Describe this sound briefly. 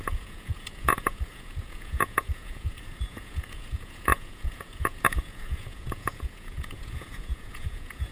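Mountain bike rolling over a bumpy dirt forest trail, picked up by a camera on the rider: a constant low rumble and knocking from the terrain, with frequent sharp clicks and rattles from the bike.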